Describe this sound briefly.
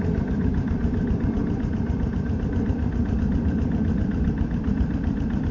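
A small engine running steadily at a constant speed, without revving.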